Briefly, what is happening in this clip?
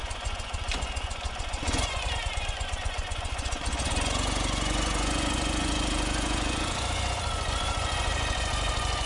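Ural sidecar motorcycle's air-cooled flat-twin engine idling with a pulsing low beat.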